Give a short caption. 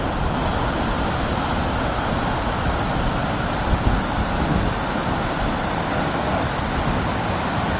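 Steady rush of whitewater river rapids, with wind buffeting the microphone.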